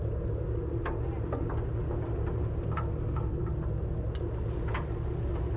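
Boat engine running steadily with a low rumble, and a few light clicks and knocks over it.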